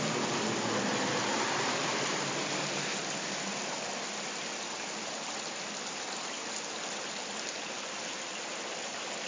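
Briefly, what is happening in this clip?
Heavy downpour: a dense, steady hiss of rain pelting wet ground.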